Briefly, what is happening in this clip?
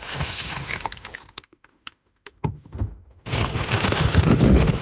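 Crumpled brown kraft packing paper crinkling and rustling as it is pulled out of a cardboard shipping box, in long loud stretches. It ends in a few light handling taps and clicks.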